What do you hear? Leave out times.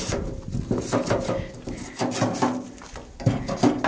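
Repeated scraping and rubbing inside a wood-burning stove as soot is cleaned out of its firebox, in uneven strokes throughout.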